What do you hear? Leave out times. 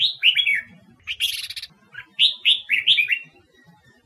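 Red-whiskered bulbul of the Huế type singing: three quick phrases of short, falling whistled notes, with a short harsh burst between the first two phrases.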